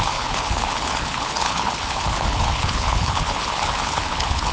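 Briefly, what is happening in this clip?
Dense crackling and ticking from a creeping pahoehoe lava flow and its cooling crust as it engulfs a food can, with irregular low gusts of wind on the microphone.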